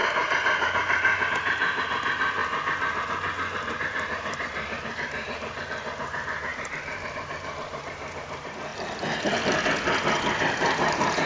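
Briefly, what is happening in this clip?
Lionel Legacy model of a Pennsylvania 2-10-4 J1a Texas steam locomotive with its onboard sound system.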